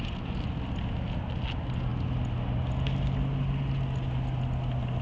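Car engine idling with a steady hum that strengthens slightly about two seconds in, with light scattered ticks over it.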